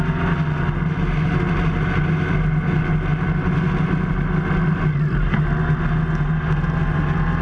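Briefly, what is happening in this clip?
Motorcycle engine running steadily at road speed, heard from the rider's own bike, its pitch shifting up and down a little a few times with the throttle, over steady wind and road noise.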